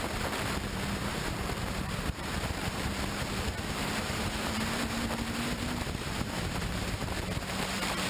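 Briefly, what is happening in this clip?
Morgan 4/4's four-cylinder engine racing flat out, heard from the open cockpit under heavy wind noise on the microphone.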